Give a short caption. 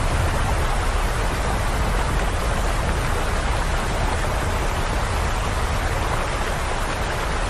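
Steady, even rushing noise of rain, played as a soothing sleep sound for a colicky baby.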